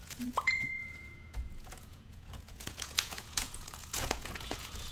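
Clear plastic bag crinkling as it is handled, with many small irregular crackles. Just before half a second in there is a sharp knock, followed by a thin high tone lasting about a second.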